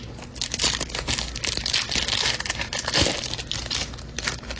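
A foil Pokémon TCG 'Trick or Trade' mini booster pack being torn open, its shiny wrapper crinkling and crackling. The crinkling is loudest between about one and three and a half seconds in, then fades.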